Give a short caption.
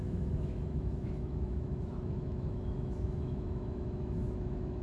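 Two-car first-generation Hong Kong Light Rail train: a steady low rumble with a constant hum and a few faint clicks.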